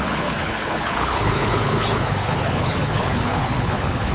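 City street traffic: cars and motorbikes going by on a road, a steady low rumble that grows a little louder about a second in.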